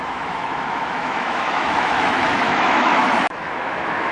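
A passing car on the street, its noise swelling steadily louder for about three seconds and then cutting off suddenly, followed by quieter street traffic noise.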